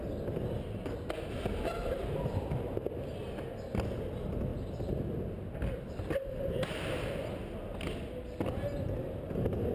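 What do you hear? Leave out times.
Skateboard wheels rolling across a concrete mini ramp, with several louder passes and board clacks, over a steady murmur of people talking.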